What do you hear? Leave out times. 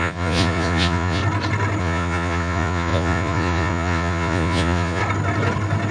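Pliers bending a thin steel rod held in a bench vise, making a few light metallic clicks and taps over a steady low hum.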